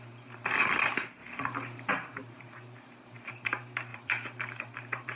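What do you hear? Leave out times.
A deck of oracle cards being handled and shuffled.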